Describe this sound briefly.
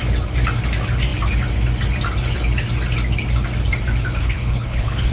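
Aquarium filtration running: a steady low hum with a constant, irregular patter of small bubbles and trickling water.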